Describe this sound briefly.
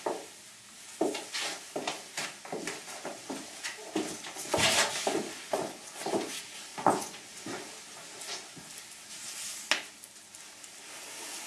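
A series of irregular soft knocks, clicks and rustles in clusters with short pauses, like handling and movement close by in a small room.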